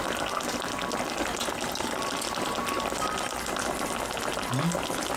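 Kimchi stew boiling in a shallow pan on a portable gas stove: a dense, fast crackle of small bubbling pops over a light hiss.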